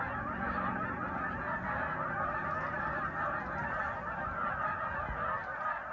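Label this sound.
geese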